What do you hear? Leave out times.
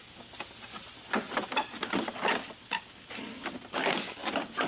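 Inner fender liner being handled and pressed into place in a wheel well.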